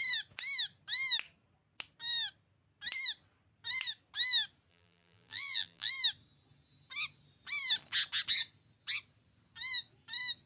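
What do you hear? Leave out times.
Sooty-headed bulbul held in the hand giving short harsh squawks, the distress calls of a handled bird.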